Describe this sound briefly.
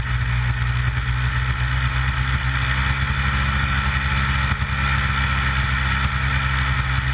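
A Big Stik 60 model plane's nitro glow engine heard from on board, running at a steady high throttle.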